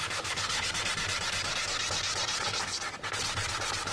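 Wet 600-grit sandpaper rubbed by hand over a primed Yamaha FZR1000 fairing panel in quick back-and-forth strokes, a soft wet rasping that eases briefly about three seconds in. This is the final smoothing of the primer before paint.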